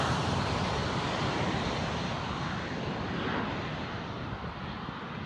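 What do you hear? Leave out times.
Cessna 510 Citation Mustang's twin Pratt & Whitney PW615F turbofans at takeoff power.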